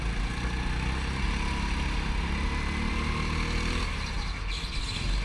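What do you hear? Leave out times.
Go-kart engine heard from on board, running under load as the kart laps. Its pitch rises on the straights and falls back for the corners, several times over.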